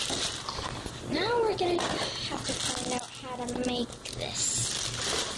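Crinkling plastic wrapper around a frozen cinnamon pretzel as it is handled, with sharp crackles. Brief bits of voice are heard about one and a half seconds in and again about three and a half seconds in.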